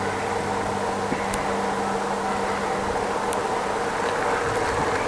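Steady mechanical hum and rumble with a low drone that fades out about three seconds in, and a few faint ticks.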